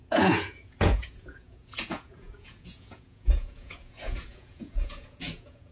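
Scattered knocks and thumps of things being handled in a kitchen, the loudest about three and a half seconds in.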